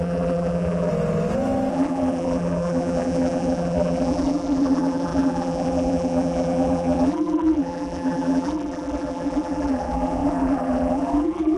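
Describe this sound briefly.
Brushless motors of a 5-inch FPV quadcopter (T-Motor Velox 2207.5 2550kv spinning Gemfan Hurricane 5143 props) whining in flight over a rough rushing noise. The pitch mostly holds steady.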